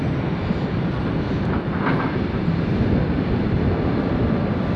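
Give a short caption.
Large diesel mining equipment running steadily: a Hitachi 870 excavator loading Caterpillar 777 haul trucks, with a continuous low engine drone and a few faint knocks.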